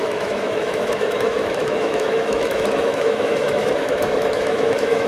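O-gauge model passenger cars rolling past on three-rail track: a steady rumbling hum of metal wheels on the rails, with faint irregular ticks.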